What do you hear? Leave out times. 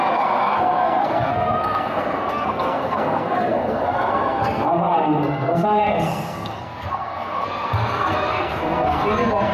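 Crowd of spectators in a large gymnasium shouting and chattering over each other during play, with a basketball being dribbled on the hardwood court. The voices echo in the hall.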